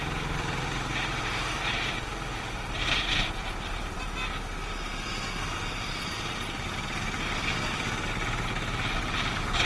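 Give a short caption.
Motorcycle engine running steadily at cruising speed, with wind rushing over the microphone.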